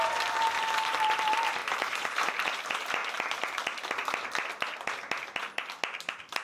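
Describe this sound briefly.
Audience applauding.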